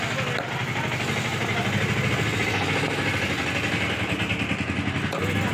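Cleaver chopping quail on a wooden block: a sharp strike about half a second in, a fainter one midway, and another near the end, over the steady rumble of an engine running.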